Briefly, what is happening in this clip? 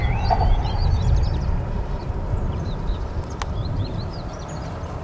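Small birds chirping and trilling outdoors, with quick repeated trill runs and scattered chirps throughout, over a steady low rumble.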